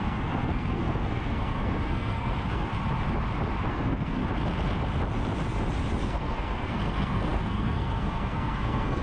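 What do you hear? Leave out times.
Steady wind noise buffeting the microphone of a GoPro on a road bike ridden at race speed, with a low rumble of road and tyre noise beneath.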